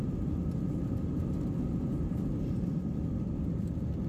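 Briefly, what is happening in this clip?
Airbus A319 cabin noise during the takeoff roll and liftoff: the jet engines at takeoff power with a loud, steady low rumble and a faint steady whine above it.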